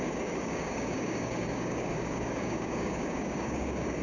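Steady hum and rush of a fish room's machinery, with water pumps, air blowers and circulating water running continuously under a low even hum.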